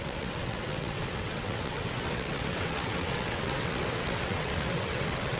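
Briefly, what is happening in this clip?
Düden waterfall: river water rushing over a cliff edge in a steady, loud rush.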